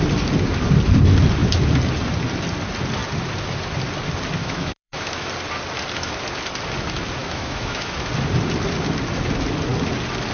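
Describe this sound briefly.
Steady rain with rolling thunder.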